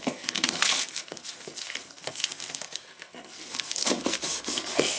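Knife blade slicing and scraping through packing tape on a cardboard shipping box, in irregular rasping strokes with crinkling of plastic and tape.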